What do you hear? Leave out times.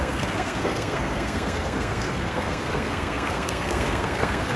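Shallow river current rushing and rippling over rocks, a steady even rush of water.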